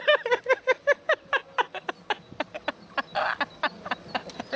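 A girl laughing hard in a fast, high-pitched run of 'ha-ha' pulses that starts suddenly and slowly trails off, with a gasping breath in about three and a half seconds in.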